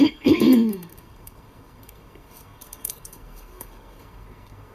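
A short, loud groan falling in pitch near the start, then scattered light clicks of crochet hooks knocking together in a fabric hook roll as a larger hook is picked out.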